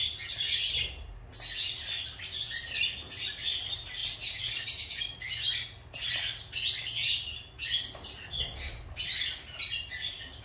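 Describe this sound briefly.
Lovebirds chattering: dense runs of shrill chirps and squawks.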